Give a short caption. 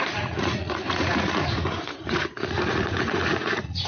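A small hand trowel scraping and scooping soil into a plastic polybag, with the soft plastic bag rustling and crinkling as the soil is packed in around a coconut seedling.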